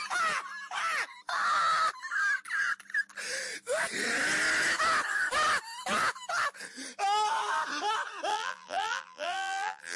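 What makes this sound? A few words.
human voice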